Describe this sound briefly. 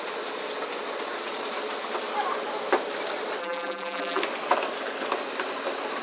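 Steady rush of sea water and spray along the hull of a pole-and-line tuna boat.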